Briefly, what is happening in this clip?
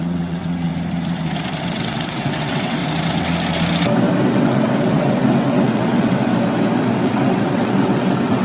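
Farm machinery engines running steadily.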